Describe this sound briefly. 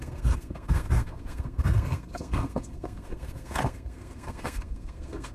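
Cardboard shipping box being opened by hand: packing tape slit and pulled, cardboard rustling, and flaps bumping and folding back.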